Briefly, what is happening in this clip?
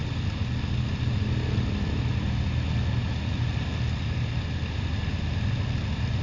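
Avro Lancaster bomber's four Merlin V12 piston engines running steadily on the ground, propellers turning, with no change in engine speed.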